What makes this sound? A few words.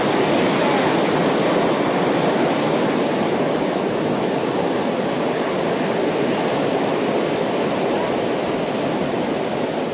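wind and surf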